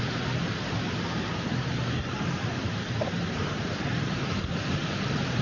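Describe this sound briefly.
Ocean surf washing onto a sandy beach, a steady rush of waves, with a low engine hum running underneath.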